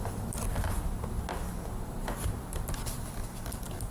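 Computer keyboard keys tapped irregularly, about eight separate clicks, over a low steady hum.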